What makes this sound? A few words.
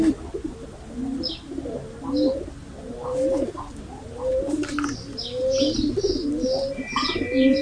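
pigeon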